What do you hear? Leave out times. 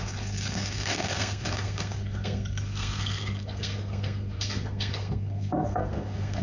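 Kitchen utensils and dishes clinking and knocking.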